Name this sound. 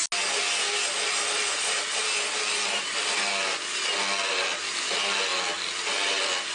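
angle grinder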